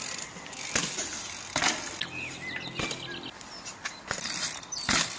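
Mountain bike riding past on a tarmac lane: quiet rolling noise with a few sharp knocks, the loudest about one and a half seconds in and again about five seconds in.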